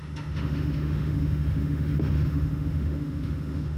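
Steady low engine-like hum. It fades in at the start and holds level, with one brief sharp tick about halfway through.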